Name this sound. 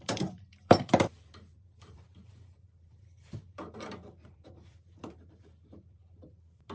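torch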